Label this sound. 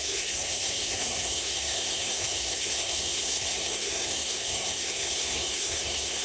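hand mixer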